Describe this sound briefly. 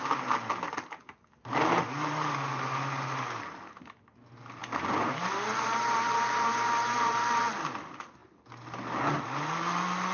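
High-speed countertop blender running a timed program on a thick fruit smoothie with ice.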